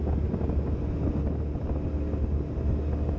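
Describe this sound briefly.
Side-by-side UTV engine running under way, heard from inside the open cab with wind on the microphone.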